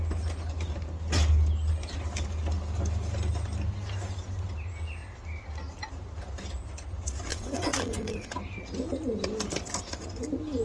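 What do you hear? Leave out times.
Young racing pigeons cooing in short, repeated low calls, with a few sharp clicks and wing flaps among them.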